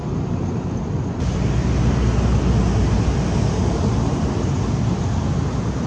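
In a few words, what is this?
background noise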